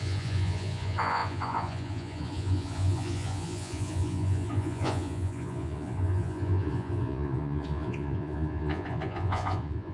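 Stock being poured into a hot pan of fried chickpeas, peas and potatoes, then the thin gravy simmering with a steady hiss. A few short clicks come through it.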